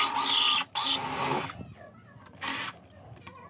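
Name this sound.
electric drill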